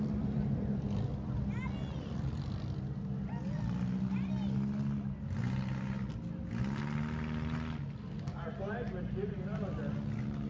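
Several stock car engines running together as the pack circles the track at low speed, a steady drone that rises in pitch a few times as cars pick up speed.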